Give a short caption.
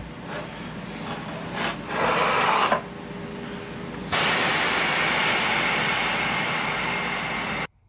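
Steel jack stands being pulled from under a Jeep, with metal clicks and knocks.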